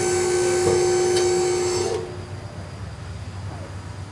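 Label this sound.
lift pump motor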